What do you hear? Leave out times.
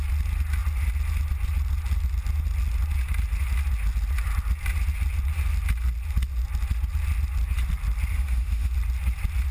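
Steady low rumble and hiss of a Mango velomobile rolling along an asphalt road, heard from a camera mounted on its shell, with wind on the microphone.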